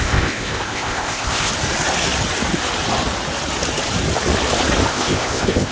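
Surf washing against shoreline rocks, with wind buffeting the microphone in a steady low rumble.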